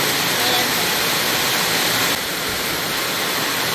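Heavy rain falling steadily, a dense even hiss, with a faint voice in the background.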